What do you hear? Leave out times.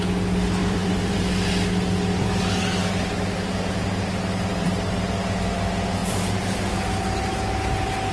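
Steady low mechanical hum with a few held tones, and scattered light clicks and metallic taps.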